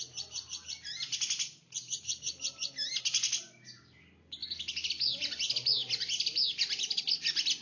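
Long-tailed shrike (cendet) singing fast: rapid strings of sharply repeated high notes, a short lull about three and a half seconds in, then an unbroken run of varied warbled and whistled phrases that glide up and down, the mimicked 'fill' phrases this bird is kept for.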